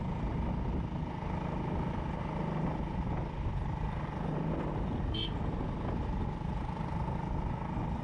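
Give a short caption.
Steady engine and road noise of a motor vehicle travelling along a road, with a faint steady whine above the rumble.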